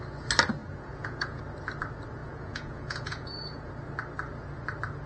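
Scattered light clicks and taps, with a sharper one about half a second in, over a steady low hum.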